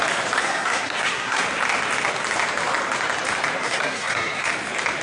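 A group of people applauding, many quick hand claps over a wash of voices, easing off slightly toward the end.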